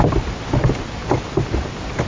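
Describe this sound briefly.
Irregular light knocks and clicks in a small fishing boat.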